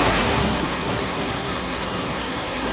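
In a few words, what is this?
truck engine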